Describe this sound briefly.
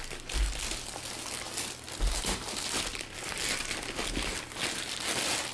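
Packaging and a drone carry bag being handled and unwrapped, crinkling and rustling.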